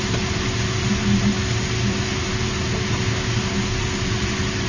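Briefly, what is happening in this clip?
Food sizzling in a frying pan on a gas stove as it is stirred with a spatula, with a few light clicks of the spatula on the pan. The sizzle is steady.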